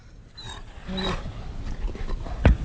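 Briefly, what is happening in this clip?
A rod scraping and knocking against rock as it is poked into a crevice, many irregular clicks and scrapes.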